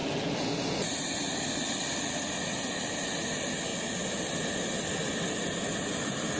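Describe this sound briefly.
Pilatus PC-12 NGX single turboprop (Pratt & Whitney PT6 turbine) taxiing at low power: a steady turbine whine over the propeller's drone.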